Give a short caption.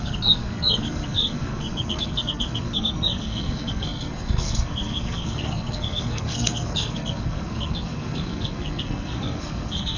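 A brood of about ten baby chicks peeping continuously, many short high cheeps overlapping, over a steady low rumble.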